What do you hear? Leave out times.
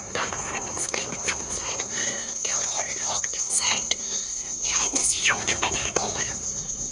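Crickets chirping in a steady, high, pulsing trill.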